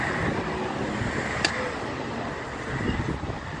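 Steady outdoor background noise, a low rumble with hiss, like wind on the microphone or distant traffic, with a single sharp click about one and a half seconds in.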